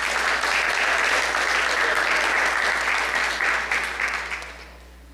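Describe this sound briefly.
A congregation applauding.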